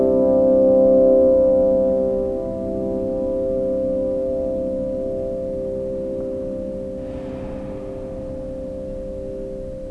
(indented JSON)
{
  "title": "Osek, Česká republika - walking in the cloister",
  "date": "2015-09-25 15:21:00",
  "latitude": "50.62",
  "longitude": "13.69",
  "altitude": "312",
  "timezone": "Europe/Prague"
}